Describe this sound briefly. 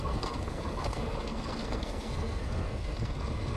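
Mountain bike riding a dry dirt and rock trail: a steady noise of tyres rolling over the ground and wind rushing over the camera's microphone.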